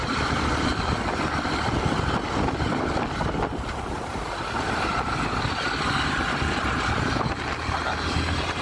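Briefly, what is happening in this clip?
Motorcycle engine running steadily under load while climbing a steep mountain road, with wind noise over it.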